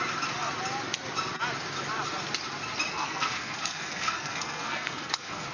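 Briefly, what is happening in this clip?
Street ambience of steady traffic and motorbikes, with people's voices talking.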